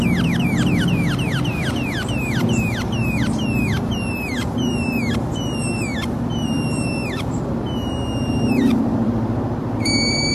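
A series of falling, whistle-like 'pew' chirps. They come rapidly at first, then slow down and lengthen to about one a second. Near the end they turn into a few held tones, with a steady low hum underneath.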